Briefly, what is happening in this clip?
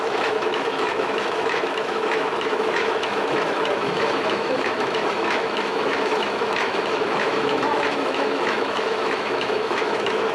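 A machine running steadily: a constant hum under a fast, even clatter of small clicks that never lets up.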